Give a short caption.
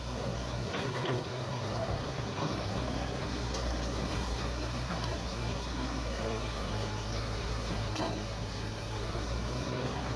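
Hitachi hydraulic excavator's diesel engine running steadily while it digs and swings.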